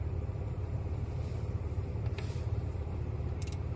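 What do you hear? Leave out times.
2008 Saab 9-3 Aero's 2.8-litre turbo V6 idling, a steady low rumble heard from inside the cabin; the owner suspects a slight misfire at idle. A few faint clicks come over it.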